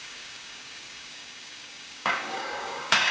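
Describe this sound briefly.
Spinach leaves cooking in a hot pan on a gas hob.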